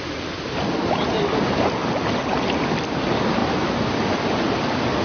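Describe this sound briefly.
Shallow rocky stream rushing over stones.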